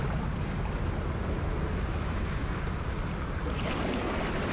Soundscapes > Nature
Calm Sea Waves2- Japan - Binaural
Recorded waves on a beach in a small quiet town in Japan. Recorded with: Zoom H5 Soundman OKM2 Classic
water, beach, waves, japan, binaural, field-recording